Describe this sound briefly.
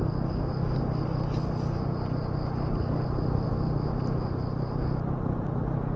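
Honda motor scooter engine running steadily at cruising speed, with wind and tyre noise from the road.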